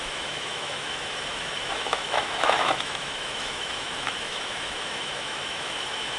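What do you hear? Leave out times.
Steady background hiss with a thin, high, constant tone: room tone or recording noise.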